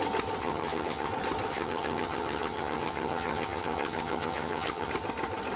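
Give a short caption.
1912 Davis two-cylinder opposed stationary gas engine running steadily with a rapid beat of firing strokes.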